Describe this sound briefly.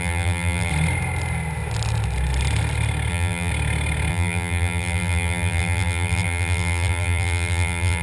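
Cummins turbo-diesel pickup engine running at low speed, heard from the hood: a steady low rumble.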